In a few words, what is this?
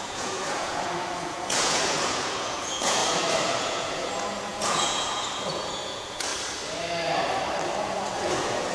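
badminton racket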